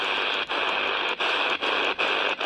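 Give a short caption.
Steady static hiss from the speaker of an HF-modified Quansheng UV-K6 handheld receiving in AM mode with no signal.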